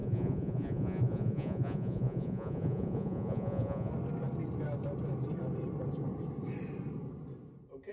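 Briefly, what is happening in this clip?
Loud low rumble of wind buffeting the microphone outdoors.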